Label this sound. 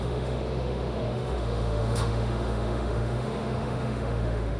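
skid steer loader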